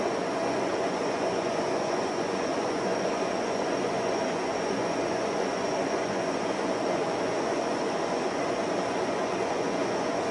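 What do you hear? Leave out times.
Steady mechanical whir of a film projector running, an even hum-and-hiss with a thin high whine, unchanging throughout.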